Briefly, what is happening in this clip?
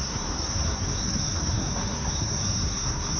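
Steady, unbroken high-pitched chorus of insects trilling in the trees.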